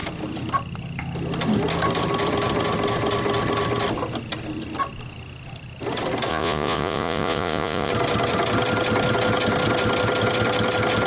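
Sewing machine stitching in the ditch along a binding on cork fabric, using an edge-joining foot, with a fast, even run of needle strokes. It stops briefly about four seconds in, then starts again, winds up to speed and runs steadily until near the end.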